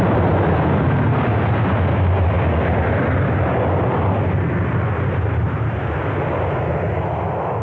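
Jet airliner's engines running as it moves away down the runway: a steady, low engine noise that slowly fades.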